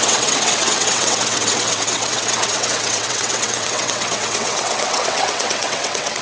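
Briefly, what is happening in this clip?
Live-steam gauge 1 model steam locomotive and its goods wagons running past close by: a fast, even clatter of exhaust beats and wheels on the track, with a steady high hiss of steam.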